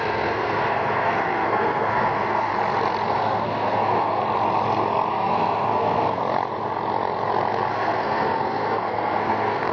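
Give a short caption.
Helicopter hovering: loud, steady rotor and engine noise with a constant low hum in it.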